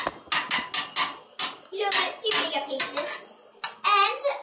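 A utensil knocking against cookware in a quick, even series of about four sharp knocks a second, which thin out after a second and a half. From about two seconds in, a person's voice is heard without clear words.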